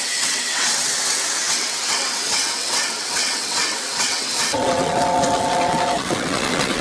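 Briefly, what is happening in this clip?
An LNER A4 streamlined steam locomotive standing and hissing steam.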